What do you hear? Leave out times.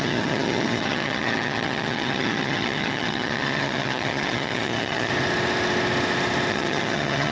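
Loud, steady drone of running diesel machinery in a ship's engine room: a dense rumble with several steady tones over it, unchanging throughout.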